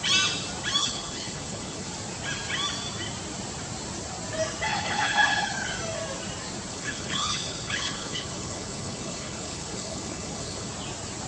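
Hornbill calling in several short bursts, with a rooster crowing once about four and a half seconds in.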